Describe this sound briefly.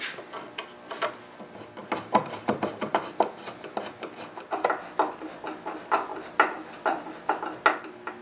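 Hand screwdriver turning wood screws into a mahogany table frame: a fast, uneven run of creaking, scraping clicks as the screws bite into the wood.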